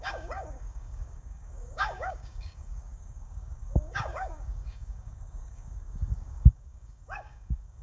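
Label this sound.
dog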